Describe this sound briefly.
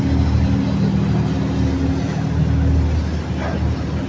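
Motor yacht's inboard engines running at low cruising speed close by: a steady low engine drone with a hum of several tones.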